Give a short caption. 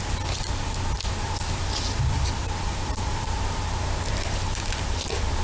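Fingernails picking and peeling the backing papers off Mini Dimensionals foam adhesive dots on black cardstock: scattered faint light ticks and paper rustles, fiddly work with the tiny dots. A steady low hum runs underneath.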